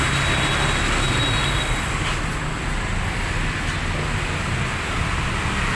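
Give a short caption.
Steady background rumble with a low hum and a hiss over it, with no distinct knocks or events.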